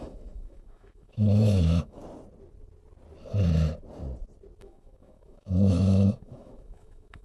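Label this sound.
dog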